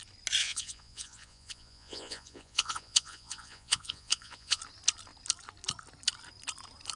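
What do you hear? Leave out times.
Close-up eating sounds of spicy fried snails.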